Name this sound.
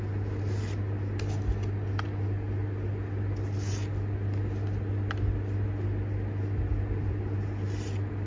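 trading cards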